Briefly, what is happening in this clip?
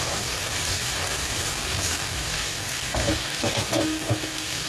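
Vegetables frying in oil in a nonstick wok.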